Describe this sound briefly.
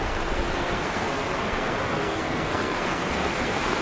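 Sea waves washing on the shore.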